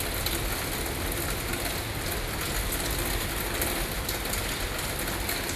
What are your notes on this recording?
Early morning thunderstorms, Sony PCM D50 + Soundman OKM II